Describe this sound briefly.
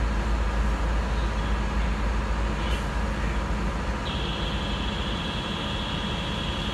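Navistar MaxxForce DT diesel engine running steadily during a parked forced regeneration of the diesel particulate filter.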